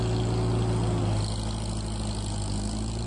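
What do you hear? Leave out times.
1947 Farmall H's four-cylinder engine running throughout.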